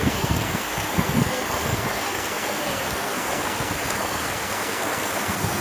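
Shallow mountain stream rushing over stones, a steady wash of water noise, with a few low rumbles in the first second and a half.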